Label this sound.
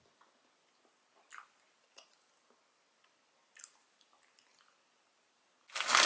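glass mug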